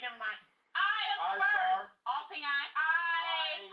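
People's voices calling out, in bursts with short breaks, ending in one long drawn-out call in the second half.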